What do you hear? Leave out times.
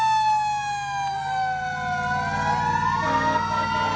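Several fire-truck sirens sounding at once as the apparatus drives past.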